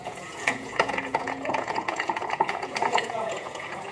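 Metal spoon stirring a cold drink in a tall glass, making light, irregular clinks and taps against the glass a few times a second.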